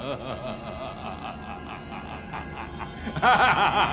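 A man laughing in a low, rhythmic chuckle that swells into louder, open-mouthed laughter about three and a half seconds in.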